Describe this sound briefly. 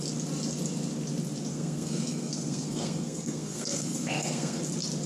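Battered burbot pieces sizzling in hot oil and butter in a cast-iron skillet, a steady crackling fry.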